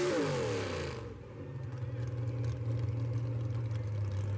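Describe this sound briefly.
Pickup truck engine at full throttle pulling a sled.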